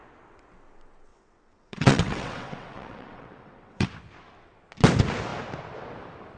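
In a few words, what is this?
fireworks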